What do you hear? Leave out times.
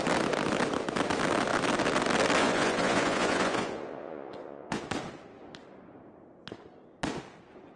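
Fireworks.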